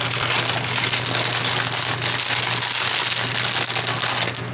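Thin plastic bag of cake mix crinkling as it is handled and tipped to pour the mix into a sieve. The crinkling is loudest in the middle and eases off near the end.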